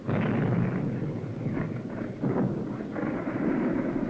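Artillery shells exploding in a low, continuous rumble. The first blast hits about a quarter second in, and more surges follow around two and a half and three seconds in.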